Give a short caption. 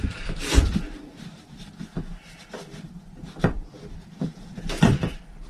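Scattered light clicks, knocks and brief scraping as the shortened antenna control-shaft extrusion is worked up through the ceiling hole and fiddled at the base of the rooftop TV antenna, not yet seating.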